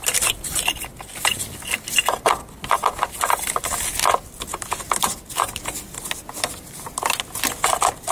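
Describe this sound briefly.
Hand-handling noises as the camshaft position sensor's corrugated-sheathed cable and connector are worked out through the hole in the timing-belt backing plate.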